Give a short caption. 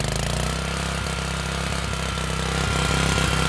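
Generac 4000-watt portable generator being pull-started on half choke: rope pulls.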